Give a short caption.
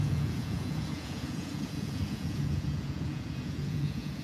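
Double-stack intermodal freight train rolling past close by: a steady, loud low rumble of steel wheels on rail.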